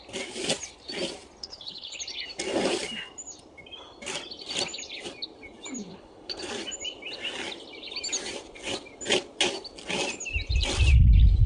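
A songbird sings a short trilled phrase again and again, every couple of seconds, over brief scratchy rustling noises close by. Near the end comes a low rumble, the loudest sound here.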